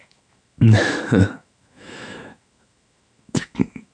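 A man's short non-verbal vocal sound about a second in, two quick pitched bursts like a startled laugh or gasp. It is followed by a faint breath and, near the end, a few quick soft mouth clicks.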